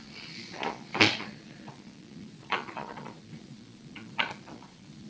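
A few scattered knocks and clacks of hard objects being handled and set down, the loudest about a second in, over a faint steady hum.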